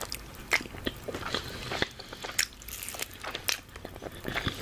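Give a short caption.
Chewing and biting into a barbecue chicken drumstick close to the microphone, with frequent sharp, irregular clicks.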